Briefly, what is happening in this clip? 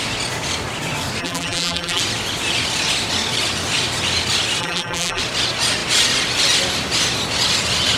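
Many birds calling at once, a steady dense din of high-pitched calls.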